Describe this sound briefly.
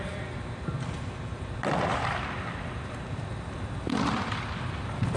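Baseballs smacking into catchers' mitts.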